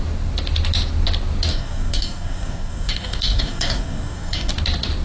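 Computer keyboard typing: irregular keystrokes in short runs, over a steady low hum.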